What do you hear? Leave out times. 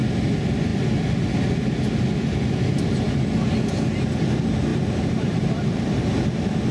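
Jet airliner cabin noise heard beside the wing engine during descent: a steady rush of engine and airflow with a low hum.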